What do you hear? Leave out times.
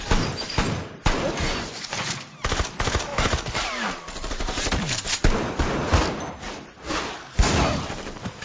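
Shootout with many guns firing at once, pistols among them.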